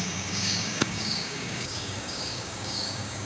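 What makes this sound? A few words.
insect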